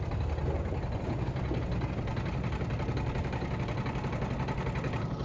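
A small petrol engine idling steadily, with a low hum and a fast even pulse.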